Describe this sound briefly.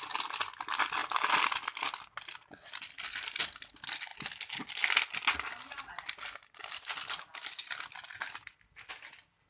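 Clear plastic shrink-wrap being torn and peeled off a phone's cardboard box, crinkling and crackling.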